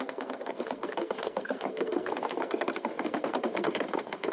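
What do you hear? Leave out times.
Footsteps of two people going down wooden stairs: a quick, uneven run of knocks on the wooden treads.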